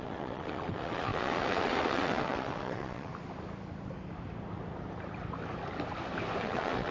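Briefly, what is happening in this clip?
Small sea waves washing in on a sandy shore, with wind on the microphone.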